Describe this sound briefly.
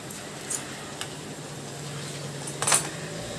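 Sewing machine being worked by hand: a few light clicks as the fabric is set under the needle.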